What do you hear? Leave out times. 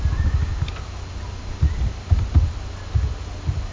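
Computer keyboard typing, heard mostly as irregular clusters of dull low thumps with a few faint clicks, over a faint steady hum.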